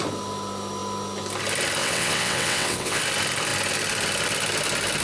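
Industrial sewing machine: the motor hums steadily, then about a second and a half in the machine starts stitching fast along the seam, with a brief pause near the middle before it runs on.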